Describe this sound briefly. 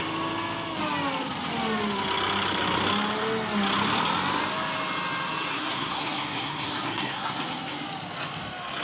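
Kubota tractor's diesel engine running, its pitch rising and falling as the front loader lifts and carries a bucket of soil.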